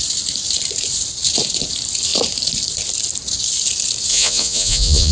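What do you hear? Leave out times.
Dry sandy cement lumps crunching and crumbling in the hands, grains pattering into a basin of water with a steady fine hiss and many small crackles.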